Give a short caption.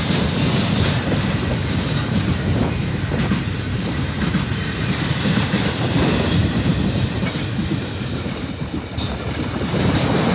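Double-stack container train's well cars rolling past close by: a steady, loud noise of steel wheels running on the rails.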